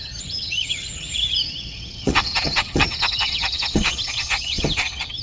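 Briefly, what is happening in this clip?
Songbirds chirping in a garden ambience, many short high calls overlapping.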